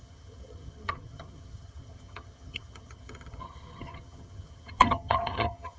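Wind rumbling on the microphone, with scattered light clicks and knocks.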